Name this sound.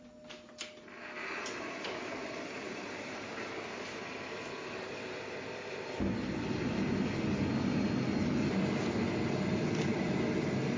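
forge burner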